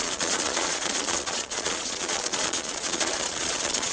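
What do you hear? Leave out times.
Rain falling on a car windshield, heard from inside the car.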